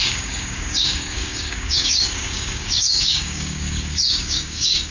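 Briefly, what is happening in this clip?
Small birds chirping, short high calls coming in quick runs throughout, over a steady high-pitched hiss.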